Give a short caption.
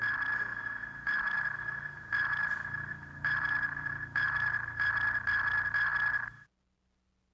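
Submarine sonar pings in a film soundtrack.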